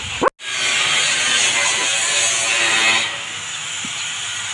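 Steady wet hissing of water and shampoo lather as a soaped dog's coat is scrubbed by hand. The sound cuts out abruptly about half a second in, and is quieter in the last second and a half.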